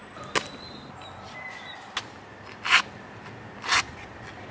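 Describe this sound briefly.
Large knife slicing and scraping through a raw goat leg, cutting the meat away from the bone.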